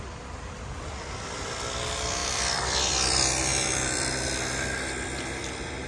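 A passing vehicle: a machine drone that swells to its loudest about three seconds in and falls in pitch as it goes by, over a steady low rumble of city traffic.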